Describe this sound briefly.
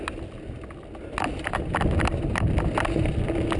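Mountain bike riding downhill over snow and then rocky gravel. Wind buffets the microphone in a low rumble, and tyre noise and sharp rattles and clicks from the bike come with the bumps.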